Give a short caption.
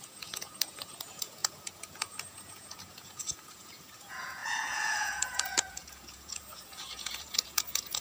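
Rabbits chewing green leaves: a quiet, irregular crunching of small clicks.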